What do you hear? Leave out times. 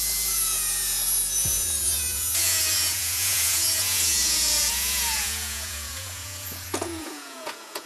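Angle grinder with a thin cut-off disc cutting through sheet metal: a loud, harsh hiss of the cut.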